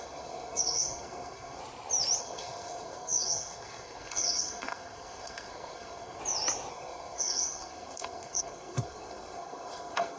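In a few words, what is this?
bird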